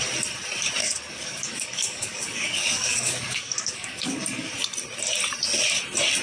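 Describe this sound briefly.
Batter pakoras deep-frying in hot oil in a kadhai: a steady sizzle with frequent sharp pops and crackles, as fresh batter is dropped in.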